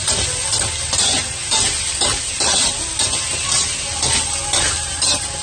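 Sliced hot dogs sizzling in oil in a wok, stirred with a slotted metal spatula that scrapes and clicks against the pan about twice a second.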